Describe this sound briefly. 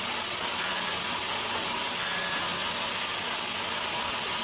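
Small belt-driven woodworking machine, likely a jointer, running with a steady loud hiss as the edge of a wooden cabinet door is pushed along its bed and planed.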